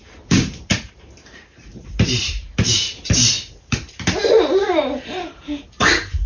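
A baby's babbling and laughter: short sharp bursts of sound, a wavering, pitch-gliding vocalisation about four seconds in, and a quick run of laugh-like bursts near the end.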